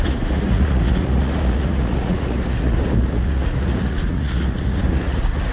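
Gale-force wind of about 40 knots buffeting the microphone: a loud, steady low rumble.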